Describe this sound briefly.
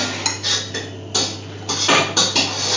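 Kitchen clatter of pots, pans and cutlery being handled: irregular clinks and knocks.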